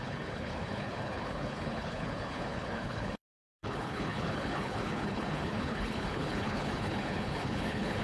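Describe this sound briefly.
Freight train of tank cars rolling steadily past, a continuous noise of steel wheels on the rails.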